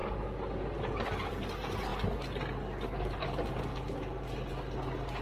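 Caterpillar D4 7U bulldozer's four-cylinder diesel engine running steadily while the machine pushes into gorse, with frequent sharp cracks of brush breaking.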